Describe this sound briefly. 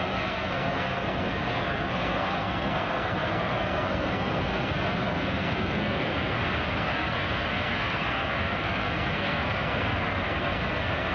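Boeing 737-800 jet on short final, its CFM56 turbofans giving a steady hum and whine.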